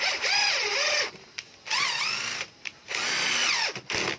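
Cordless drill driving a screw through an acrylic plate into wood, run in three bursts with a short fourth one near the end; its motor whine rises and falls in pitch within each burst.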